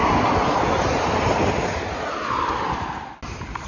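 Rushing noise of traffic on the road beside the walkway, with a falling tone as a vehicle passes and fades away over about three seconds. It cuts off suddenly near the end, leaving a quieter outdoor background.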